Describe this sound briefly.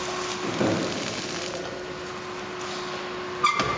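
Clear plastic shrink film rustling and crinkling as it is pulled by hand over the rollers of a shrink wrap machine, over a steady hum.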